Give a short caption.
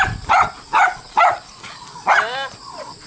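Dogs barking in short, sharp barks.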